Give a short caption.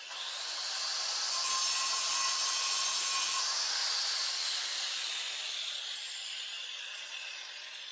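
Hikoki angle grinder starting up with a high whine, its disc grinding into a concrete paving slab in loud gritty stretches.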